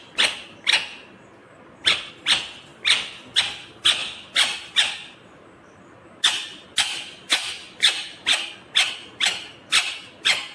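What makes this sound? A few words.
parakeet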